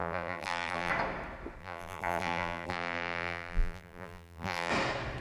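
Adjustable wrench tightening a jam nut on the four-post lift's threaded lock-linkage rod: metal clicks and scraping in several bursts.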